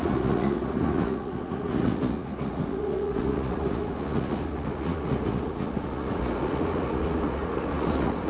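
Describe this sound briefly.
Moscow Metro train pulling out of a station and accelerating into the tunnel, heard from inside the car.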